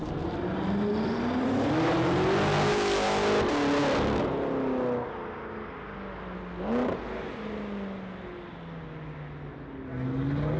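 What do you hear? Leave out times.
BMW M5 F10's twin-turbo V8 through an Akrapovic exhaust, accelerating past.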